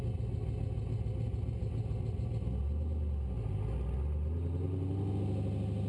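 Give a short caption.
1998 Camaro's LS1 V8 exhaust heard from beneath the car while driving.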